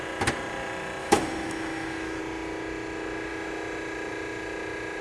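20-ton Wabash hydraulic press's pump motor running with a steady hum while the two-hand palm controls are worked. Two sharp clicks come about a half and one and a half seconds in.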